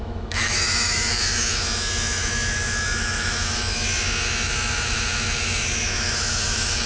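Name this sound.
electric trimmer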